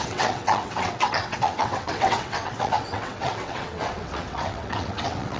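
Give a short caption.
Horse hooves clip-clopping on a paved stone street as a two-horse carriage passes close by.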